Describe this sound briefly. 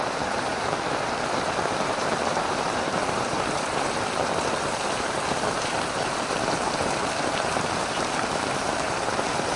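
Heavy rain pouring steadily, a dense, even patter of countless drops with no letup.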